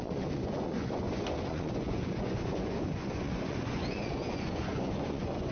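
Wind buffeting the microphone, a steady low rumble, mixed with the wash of choppy water. A faint high chirp about three and a half seconds in.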